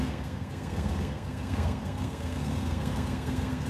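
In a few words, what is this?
car engine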